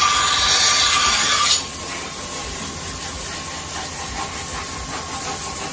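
Flat of a deba kitchen knife ground against a large spinning wet grinding wheel, smoothing the blade's wide flat: a loud hissing grind that stops about two seconds in when the blade is lifted off. After that only the wheel runs on, a steady rumble with a faint whine.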